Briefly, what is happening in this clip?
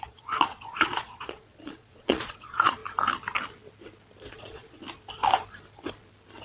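Close-miked eating: a person biting and crunching hard, brittle pieces, with irregular crisp crackles and chewing.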